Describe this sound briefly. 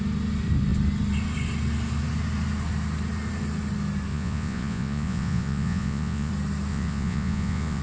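Heavy diesel engines of a Volvo crawler excavator and a ten-wheel dump truck running steadily with a low drone, and a few brief knocks as the excavator works.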